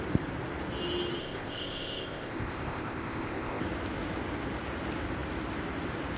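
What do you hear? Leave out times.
Steady rain falling on potted plants and wet concrete.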